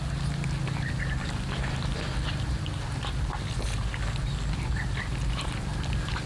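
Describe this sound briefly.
A group of cats eating rice and fish from a metal tray: irregular small wet chewing and licking clicks over a low steady hum.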